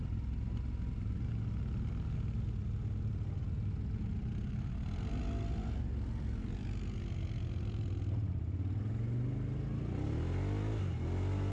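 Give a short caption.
Quad bike (ATV) engine running steadily at low speed.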